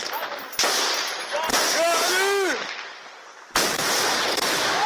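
Loud close gunfire: a sharp report about a second in and another near four seconds, each followed by dense, continuing firing noise. A man shouts between them.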